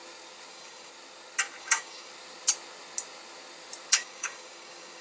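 Sharp metallic clicks, about seven at irregular intervals, from a socket wrench being worked on an underbody bolt of a Nissan Navara pickup.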